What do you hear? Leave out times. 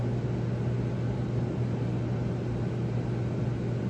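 Steady low machine hum with an even hiss over it, running unchanged throughout.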